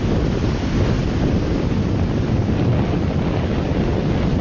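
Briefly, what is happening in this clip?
Rough ocean surf breaking and washing in a steady, heavy rush, with wind buffeting the microphone.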